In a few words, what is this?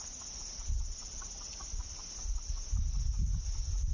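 rooster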